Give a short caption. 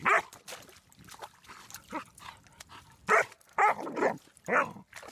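German Shepherd puppy "bubble barking": barking with its muzzle in pond water, so the barks come out with splashing and bubbling.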